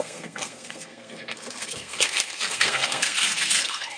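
Microfiber cloth brushing over a cut sticker sheet to wipe off the leftover paper crumbs: a scratchy rubbing that grows louder about two seconds in.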